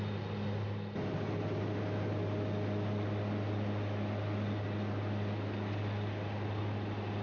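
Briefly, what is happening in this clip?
Diesel engines of a combine and tractor running steadily during corn harvest.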